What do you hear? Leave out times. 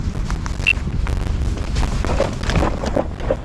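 Wind rumbling steadily on the microphone.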